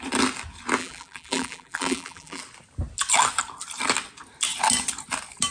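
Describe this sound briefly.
Crunchy chewing of spoonfuls of iced Thai dessert: water chestnuts and toddy palm seeds in green syrup with ice. Irregular crisp crunches with short pauses between bites.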